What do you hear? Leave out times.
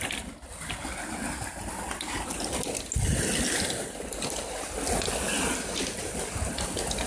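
Footsteps crunching and rattling over loose beach pebbles, an irregular run of short clicks with two brief pauses along the way.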